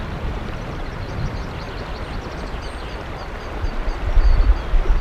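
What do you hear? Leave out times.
River water rushing steadily past a rock shelf, with a small bird repeating a short high note at an even pace and giving a few other chirps.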